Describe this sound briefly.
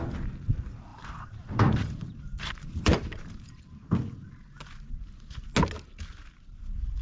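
A series of heavy knocks and thuds, about six sharp ones at irregular intervals.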